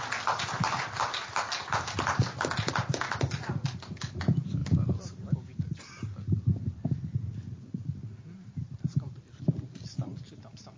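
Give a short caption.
Audience applauding.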